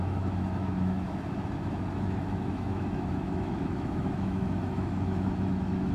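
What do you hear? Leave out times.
Kubota DC70 rice combine harvester's diesel engine running steadily under load while the machine cuts and threshes standing rice, with the noise of its cutting and threshing machinery over the engine hum.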